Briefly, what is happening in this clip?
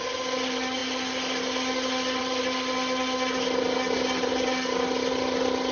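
Feedback saxophone sounding harsh noise: steady, held feedback tones over a dense, grainy buzzing.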